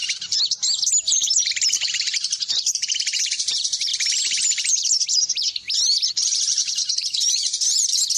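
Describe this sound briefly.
Loud, dense chorus of many small songbirds chirping and twittering over one another.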